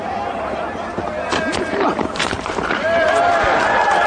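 A handful of sharp knocks about halfway through, among them a cricket bat striking the ball, over a low hum of crowd noise and faint distant voices.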